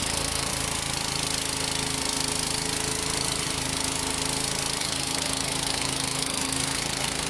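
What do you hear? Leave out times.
1969 Sears Suburban Hydrotrac 12 garden tractor engine running steadily under load, driving its front snowthrower through wet, heavy snow, with a John Deere GT235 garden tractor and snowthrower running alongside.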